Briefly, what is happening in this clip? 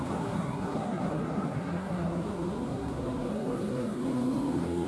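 Heavy diesel truck engines running as a Mitsubishi Fuso tractor-trailer approaches and passes at close range.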